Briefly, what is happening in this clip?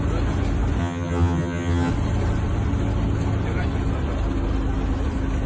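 Heavy snowplow trucks with front blades driving through snow, their engines running with a steady rumble.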